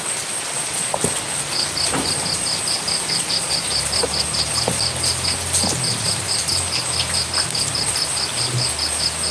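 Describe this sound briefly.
Night insects calling over steady rain: a constant high buzz and a rapid, pulsing trill that stops and starts again a few times, against the even hiss of falling rain.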